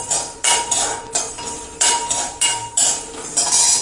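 Metal spoon stirring dry-roasting whole spices in a metal cooking pot, giving several sharp clinks against the pot about a second apart, with scraping between them.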